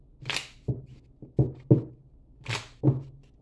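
Tarot cards being shuffled by hand: a string of uneven swishes as the cards slide against each other, with knocks of the deck and hands on the table.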